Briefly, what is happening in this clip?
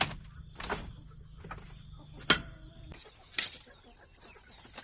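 Chickens clucking and calling.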